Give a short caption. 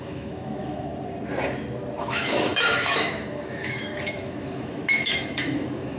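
Small brass cups and a brass plate clinking against each other and the tile floor as they are set down and arranged.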